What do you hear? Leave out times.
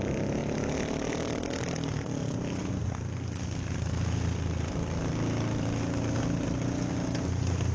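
Sport motorcycle engines running under way as a group rides together.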